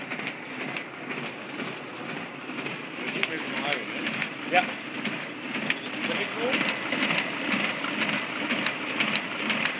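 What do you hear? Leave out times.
Sheet-fed printing machine running, with a rapid, even clatter of sheets being fed and stacked.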